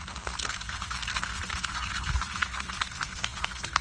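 Water splashing at the surface in a dense run of small, irregular crackles that falls away right at the end.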